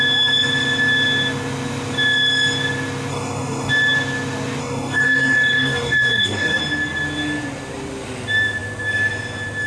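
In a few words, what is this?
crane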